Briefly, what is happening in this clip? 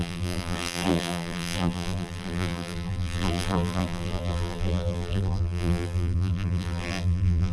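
Wind rumbling on the microphone aboard a fishing kayak on the sea, with scattered knocks and clicks against the hull.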